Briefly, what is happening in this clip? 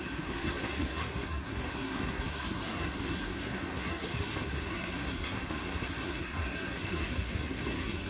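Freight train of tank cars, covered hoppers and boxcars rolling past close by: a steady, loud rumble of steel wheels on rail, with thin, steady high tones over it and a few faint clacks.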